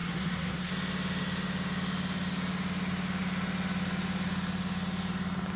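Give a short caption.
Triumph Stag's 3.0-litre V8 cold-starting.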